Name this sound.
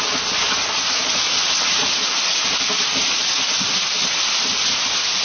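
thunderstorm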